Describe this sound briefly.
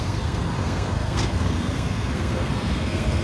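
Small petrol engine running steadily as it belt-drives a roadside juice crusher.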